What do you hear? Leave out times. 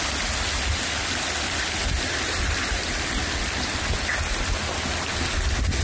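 Heavy rain falling steadily, a dense even hiss.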